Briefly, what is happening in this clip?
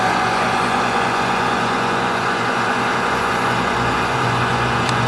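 Downdraft wood gasifier running with its small electric pump driving the gas flow: a steady motor hum under a constant rushing hiss.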